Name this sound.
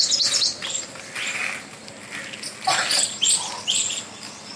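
bird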